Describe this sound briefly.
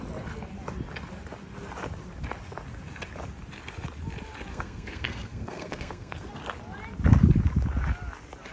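Footsteps crunching on a gravel path, with the faint voices of other walkers.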